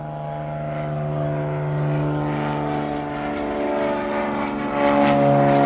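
Propeller airplane engine running with a steady drone, fading in and growing louder throughout.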